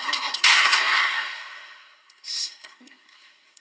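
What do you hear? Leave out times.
Busy scuffling and rustling.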